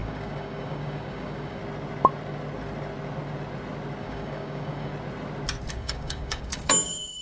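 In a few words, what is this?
toaster oven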